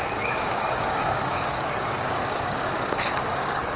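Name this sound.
animal chirps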